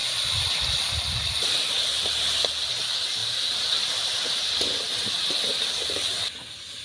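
Cubed potatoes sizzling loudly in hot oil in a steel wok over a wood fire, with a few light scrapes of a metal spatula stirring them. The sizzle drops sharply to a lower level about six seconds in.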